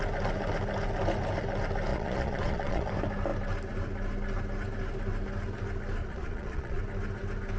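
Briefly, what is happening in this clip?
Meat grinder running with a steady mechanical hum as it grinds frozen ice cream bars.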